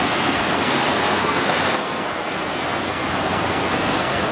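Ocean surf breaking and washing in the shallows, a steady rush of white water.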